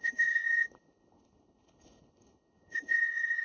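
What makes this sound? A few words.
human whistle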